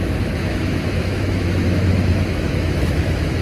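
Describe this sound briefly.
Steady rush of fast-flowing water tumbling over rocks below a dam, with a low rumble underneath.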